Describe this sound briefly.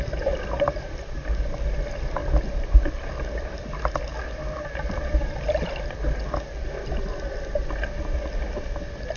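Underwater sea ambience picked up by a submerged camera: a low, muffled rumble of moving water with a steady hum, and scattered faint clicks and knocks.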